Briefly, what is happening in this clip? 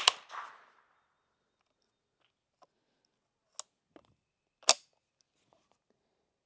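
Suppressed .22 pistol shots from a Ruger Mark IV fitted with a Q Cherry Bomb suppressor.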